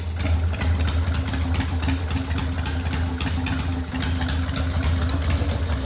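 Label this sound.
motorcycle engine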